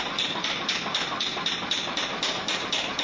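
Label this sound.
power hammer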